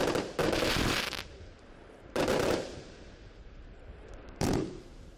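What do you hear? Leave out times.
Broekhoff F.U. (Firework University) compound firework cake firing: a rapid, dense string of shots launching and bursting.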